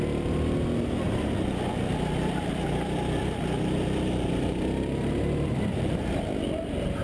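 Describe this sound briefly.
Go-kart engine running hard, heard close up from the kart.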